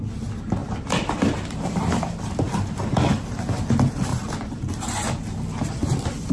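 Hands opening a cardboard shipping box: the tape is pulled away and the flaps are bent back, making a run of irregular crinkles, scrapes and knocks. The loudest is a sharp knock about two and a half seconds in.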